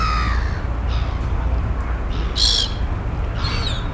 Schiffsteg, warten auf Überfahrt, Luino - Cannobio
Schiff, Luino-Cannobio, Winteratmosphäre, Möven, Motorengeräusche, Wartende, Passagiere